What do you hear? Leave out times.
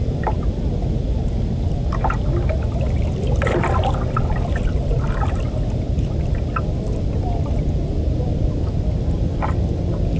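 Steady low rumble of wind and sea around a small boat.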